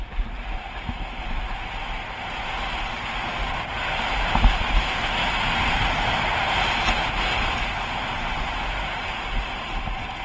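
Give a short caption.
Skis sliding and carving over snow at speed, a steady rushing hiss, with wind buffeting the microphone and a few sharp knocks.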